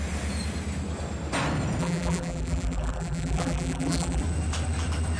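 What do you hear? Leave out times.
Reading Blue Mountain & Northern diesel locomotives moving a cut of covered hoppers at slow speed.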